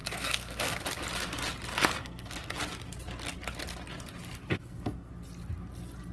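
Plastic zip-top bag crinkling as ground beef is squeezed out of it into a stainless steel pot, followed by a few short knocks about four and a half seconds in and near the end.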